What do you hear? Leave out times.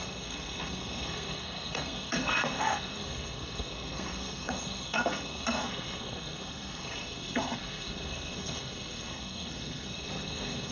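Metal spatula stir-frying snail meat and long green vegetables in a wok over a steady sizzle. The spatula clinks and scrapes sharply against the pan at irregular moments.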